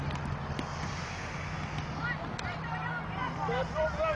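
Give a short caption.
Background voices of people, including high children's voices, talking and calling out over a steady low rumble.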